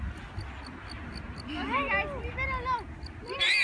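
Llama giving its shrill, warbling alarm call, a run of quick rising-and-falling squeals that starts loudly near the end, with a few fainter calls about two seconds in.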